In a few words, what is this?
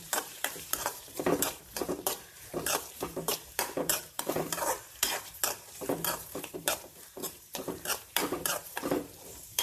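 frying pan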